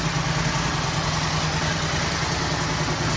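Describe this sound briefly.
Aprilia RST1000 Futura's 1000 cc V-twin idling steadily just after starting.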